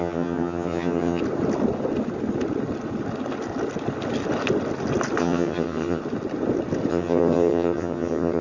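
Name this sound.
wind noise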